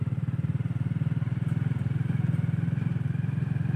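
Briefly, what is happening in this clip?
Small petrol engines running steadily at riding speed: a motorcycle and a kids' mini quad bike ride along together.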